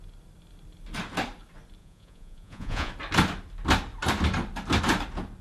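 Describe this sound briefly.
Front door rattling and knocking in its frame.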